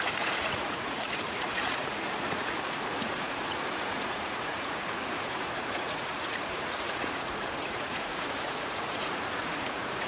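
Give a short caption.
Shallow seawater at the shoreline, steadily washing and sloshing around a fisherman's legs and a stake net as he scoops out the catch.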